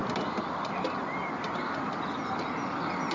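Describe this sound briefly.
Steady outdoor background noise with a few faint bird chirps and some light clicks.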